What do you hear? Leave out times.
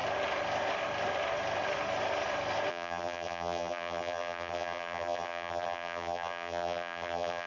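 Wood lathe running at a steady speed while a cloth is held against the spinning wooden knob to buff it, a constant motor hum with a low, even pulse.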